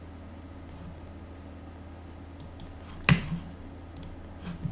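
A single sharp desk click about three seconds in, with a few faint clicks around it, over a low steady hum: a computer user working the mouse and keyboard.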